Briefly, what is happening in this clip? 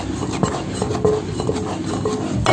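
Hands rolling and tucking a soft ball of bread dough in a glass mixing bowl: soft rubbing and squishing with small clicks against the glass.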